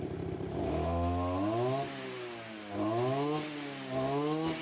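Kioritz SRE2310 23cc two-stroke brush cutter engine, blade spinning, going from idle to full throttle about a second in, then dropping back and revving up again, three high-revving bursts in all.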